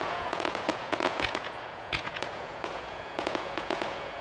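Aerial fireworks bursting: a rapid, irregular string of sharp pops and bangs in clusters, thinning out near the end.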